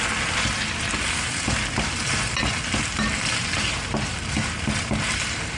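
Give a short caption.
Food sizzling in oil in a frying pan, with a wooden spatula stirring and scraping in small clicks.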